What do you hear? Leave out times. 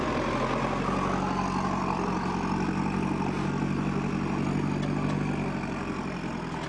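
Four-wheel drive's engine pulling steadily up a steep, rocky climb in first gear low range.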